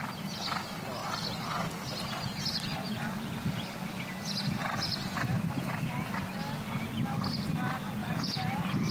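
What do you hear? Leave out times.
Hoofbeats of a horse galloping the barrel pattern on soft arena dirt, running through with a low rumbling texture.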